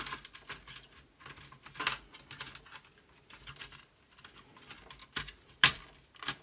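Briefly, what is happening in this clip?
An Apple IIc's circuit board being handled and seated in its plastic bottom case.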